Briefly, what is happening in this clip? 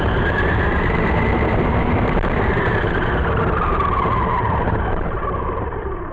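Radio-controlled car driving, heard from a camera mounted on it: a high motor and gear whine that rises and falls with speed over a loud, rough rumble of its tyres on pavement.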